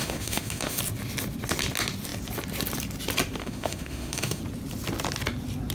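Plastic wrapper of a pack of baseball cards crinkling and tearing as it is peeled open, with crackles thick for the first couple of seconds and then sparser as the cards are handled.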